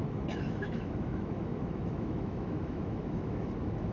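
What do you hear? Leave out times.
Steady engine and airflow noise inside the cabin of a jet airliner on final approach.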